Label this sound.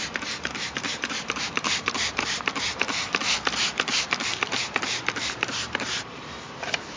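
spray bottle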